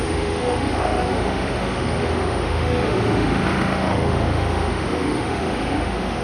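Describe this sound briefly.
Police helicopter hovering low, its main rotor and turbine engines running in a loud, steady drone with a low hum.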